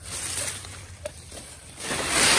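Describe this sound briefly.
A leaf rake scraping through dry fallen leaves, the leaves rustling.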